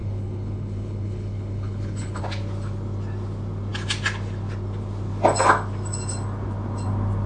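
Small clicks and taps of a plastic magnetic-eyelash case being handled, with a louder brief clatter about two-thirds of the way in, over a steady low hum.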